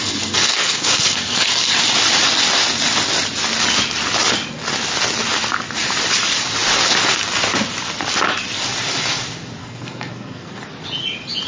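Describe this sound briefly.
Plastic packaging crinkling and rustling as a plastic mailer bag and bubble wrap are pulled open and unwrapped by hand, with many sharp crackles.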